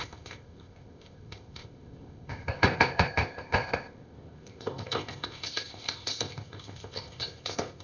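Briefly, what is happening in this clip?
Kitchen utensils clattering on glass.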